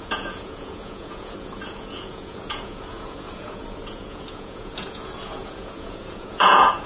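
Drumstick leaves being dropped into a pan, with a few faint clicks, then two short loud knocks close together near the end.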